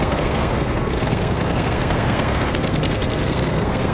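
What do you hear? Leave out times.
Paramotor's two-stroke engine and propeller running in flight, its pitch rising and falling as the throttle changes.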